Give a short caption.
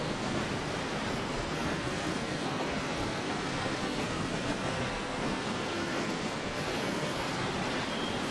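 Hurricane storm noise: a steady, loud, unbroken rush of wind and water, even from low to high pitches.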